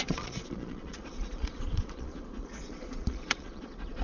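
A dog panting, with a few sharp clicks.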